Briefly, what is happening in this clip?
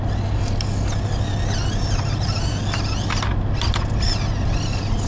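Stock RC Jeep Wrangler JLU rock crawler driving over rock. Its small electric motor and drivetrain whir steadily, with a few knocks of tyres or chassis on the rock.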